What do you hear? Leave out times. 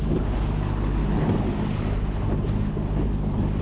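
Outboard motor of a small rigid inflatable boat running steadily under way through choppy swells, with water rushing and splashing along the hull and wind buffeting the microphone.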